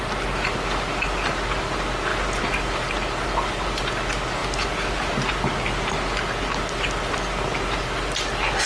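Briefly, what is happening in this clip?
Chopsticks clicking and scraping against a ceramic rice bowl in light, irregular taps.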